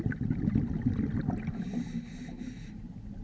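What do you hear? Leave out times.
Scuba diver breathing through a regulator underwater: long bubbling exhalations alternating with short hissing inhalations, about four breaths.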